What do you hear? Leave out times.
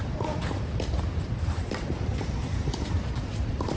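Tennis rally.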